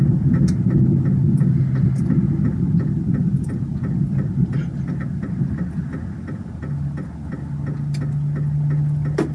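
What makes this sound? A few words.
thunder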